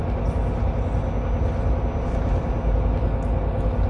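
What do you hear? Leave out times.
Semi-truck driving, its diesel engine running under a steady low road rumble.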